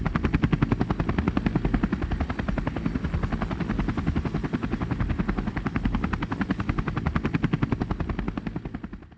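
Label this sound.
machine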